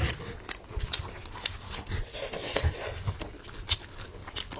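Gloved hands tearing and pulling apart a sauce-covered braised sheep's head close to the microphone: wet tearing and squelching with many short clicks and cracks, and a few low thumps in the first couple of seconds.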